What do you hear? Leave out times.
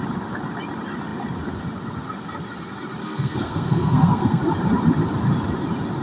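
Sea waves breaking and washing up a beach of large rounded pebbles.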